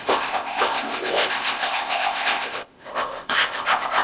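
Hand wire brush scrubbing surface rust off a steel bumper reinforcement beam in rapid back-and-forth strokes, several a second. The scraping breaks off briefly near three seconds and then starts again.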